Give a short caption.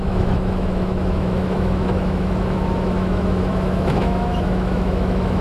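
Diesel engine of a Claas Scorpion 756 VariPower telehandler running steadily under load as it scoops and lifts manure with its bucket, with a whine that rises and falls over the drone and an occasional knock.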